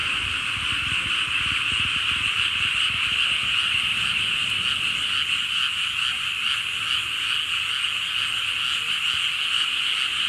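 Dense chorus of many frogs calling together from flooded rice paddies: a steady, high-pitched wall of calls with no pauses.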